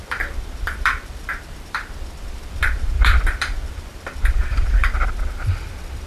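Table tennis rally: a celluloid ball clicking off paddles and the table, a sharp hit about every half second, the loudest one midway. Low thuds of movement come underneath in places.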